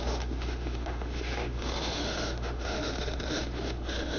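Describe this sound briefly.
A knife slicing and scraping through the stitching and layers of a leather boot sole as the old sole is cut away, in uneven strokes over a low steady hum.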